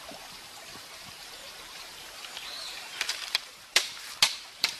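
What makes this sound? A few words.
knife on bamboo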